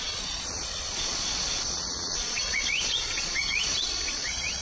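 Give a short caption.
Insect chorus, a steady high trill.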